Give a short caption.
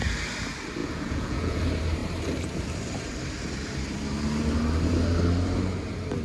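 Road traffic: motor vehicles passing and pulling away, their engine pitch rising several times as they accelerate.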